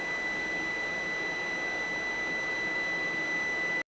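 Steady machine noise with a constant high-pitched whine, cut off abruptly about three and a half seconds in.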